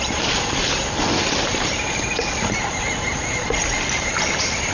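Forest insects calling: a steady high-pitched drone throughout, joined a little over one and a half seconds in by a steady pulsing trill. A few soft rustles and light clicks sound over it.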